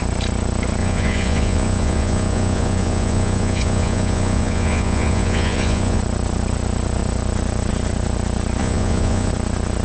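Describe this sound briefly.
Steady electrical hum with a constant high-pitched whine, the recording camera's own noise, with a few faint brief clicks.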